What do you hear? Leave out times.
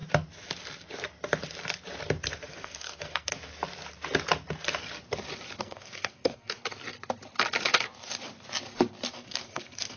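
Slime being stretched, squeezed and pressed by hand, giving a dense, irregular run of crackles and clicks.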